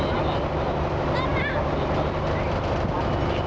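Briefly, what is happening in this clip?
Ferry engine running at a steady pitch, with people's voices in the background.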